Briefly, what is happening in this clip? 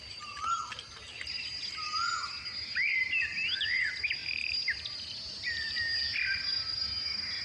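Many forest birds calling at once: short chirps, whistles and fast trills, over a steady high insect drone.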